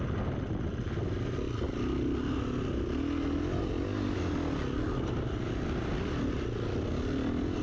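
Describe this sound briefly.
Enduro dirt bike engine running continuously while being ridden off-road, its revs rising and falling the whole time.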